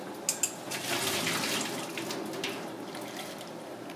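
Two sharp clinks as a small saucepan is handled, then hot water and boiled cuttlefish pieces poured from the pan through a mesh strainer, splashing into a stainless steel sink. The pouring is loudest a second or so after the clinks and carries on more softly.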